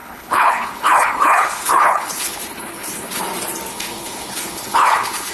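Dog barking in short separate barks, four in quick succession in the first two seconds, then two more near the end, over a kitchen tap running onto hands being washed in a stainless sink.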